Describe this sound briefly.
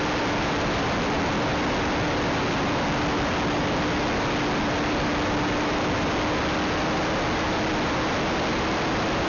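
Heavy wind noise on the microphone of a Yamaha YZF-R1 motorcycle being ridden at speed.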